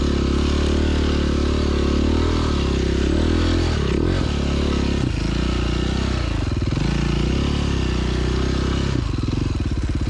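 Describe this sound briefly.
2009 KTM 530 EXC's single-cylinder four-stroke engine running under load as the dirt bike is ridden.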